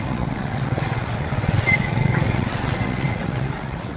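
Street traffic: a steady low rumble of passing vehicle engines, with a short high tone about two seconds in.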